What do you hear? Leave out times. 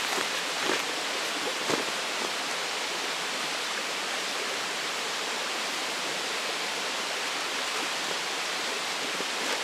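Steady rushing of flowing water, even and unbroken, with a few faint knocks.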